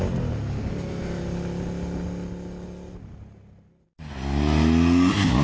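Motorcycle engine running at steady revs, fading away about three and a half seconds in. After a short gap, a motorcycle engine rises in pitch as it accelerates, then holds.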